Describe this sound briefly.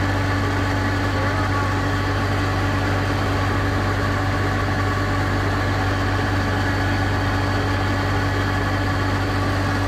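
Thermo King trailer refrigeration unit's diesel engine running steadily, a constant hum with its fans.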